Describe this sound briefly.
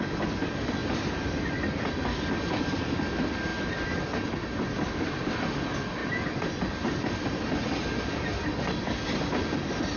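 Freight train cars rolling past, their wheels clicking regularly over rail joints over a steady rumble.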